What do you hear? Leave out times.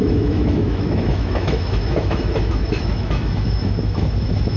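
Passenger train running along the track, heard from the coach side, with a steady low rumble of wheels on rail. The locomotive horn sounds three long blasts.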